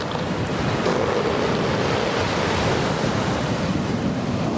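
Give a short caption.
Ocean surf breaking and washing up a beach, rising and falling in long surges, with wind buffeting the microphone.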